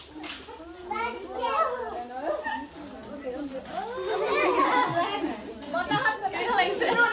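A group of women and girls talking and calling out over one another in lively, overlapping voices, busiest in the second half.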